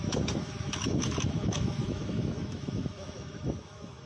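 Guard of honour's ceremonial rifle salute: a shouted command, then a ragged run of about seven sharp cracks in the next second and a half, over the murmur of a large crowd.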